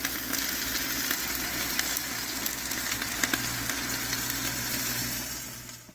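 Deer fat rendering down in a steaming stainless stockpot, sizzling and bubbling with many fine crackles and pops over a steady low hum. The sound cuts off suddenly near the end.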